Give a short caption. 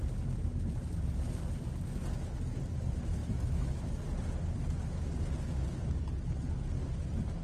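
Heavy typhoon rain on a moving car, mixed with tyre noise on the flooded road, making a steady, dense low rumble with a hiss above it.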